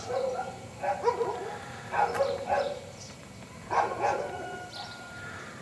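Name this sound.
dog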